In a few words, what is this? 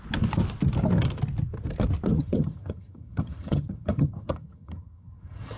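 kayak gear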